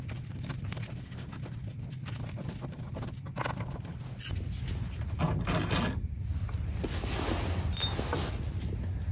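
Hand tool working loose the mounting hardware of a snowblower carburetor: small rapid clicks and scrapes of metal, with rustling of handling. There is a sharp metal clink about four and a half seconds in, and a louder, ringing clink about eight seconds in.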